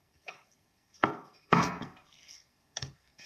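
Rolling pin working dough on a table: a few irregular soft thuds and knocks, the two loudest near the middle.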